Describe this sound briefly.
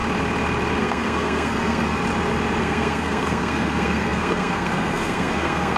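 Engine of the machine that carries a hydraulic concrete mixing bucket, running steadily at an even idle-like hum.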